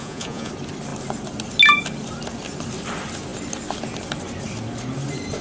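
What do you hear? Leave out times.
Small hand trowel digging and scraping in dry, stony garden soil: faint crunches and scattered scrapes.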